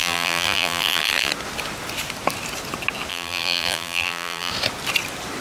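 Bushcraft knife carving a notch into a dry wooden stick: a scatter of sharp little snaps and clicks as the blade bites and shaves the wood, with a faint scraping between cuts. The loudest are two quick snaps about a second in and another near the middle.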